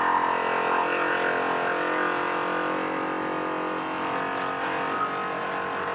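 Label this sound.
truck engine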